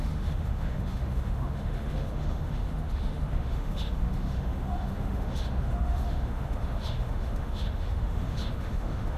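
Park ambience: small birds chirping in short high notes, about a dozen scattered through, over a steady low background rumble.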